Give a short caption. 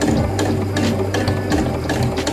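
Domestic electric sewing machine running steadily, stitching fabric-covered piping cord with a zipper foot, with a rapid, even mechanical ticking over a low motor hum.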